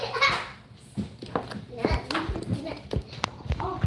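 Wooden spoon beating thick batter in a stainless steel mixing bowl, giving a series of irregular soft knocks and clacks against the bowl, with brief voice sounds alongside.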